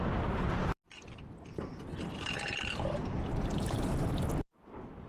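Water running from the tap of a plastic water tank into a jar, filling it, with a brief gurgle in the middle. Before it, about a second of steady low rushing noise that cuts off abruptly.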